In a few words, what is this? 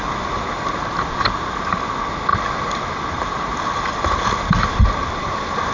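river rapid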